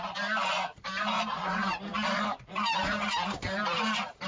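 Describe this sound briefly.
Several domestic geese honking loudly and repeatedly, call after call with only brief gaps, agitated as they are grabbed and caught by hand.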